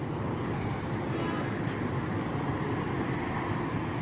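Steady low rumble of vehicle noise, even throughout, with no distinct events.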